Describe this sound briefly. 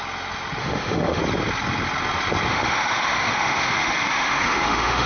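DWA LVT/S diesel railbus passing close by.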